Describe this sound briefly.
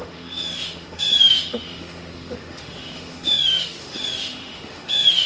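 Wild birds calling: short, sharp calls repeated again and again, a few louder than the rest, over a faint steady low hum.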